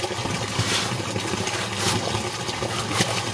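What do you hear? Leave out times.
Water running and splashing: water from a hose and water scooped from a basin splash onto a wooden plank floor.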